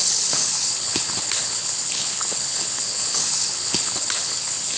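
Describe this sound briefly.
Footsteps walking across grass, with a few short sharp clicks, over a steady high-pitched chorus of insects.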